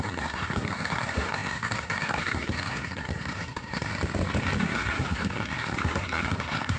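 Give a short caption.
Kerala temple-festival fireworks (vedikkettu) going off in a dense, continuous barrage of crackling bangs.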